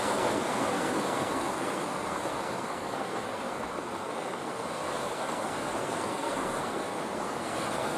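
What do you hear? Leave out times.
Ocean surf.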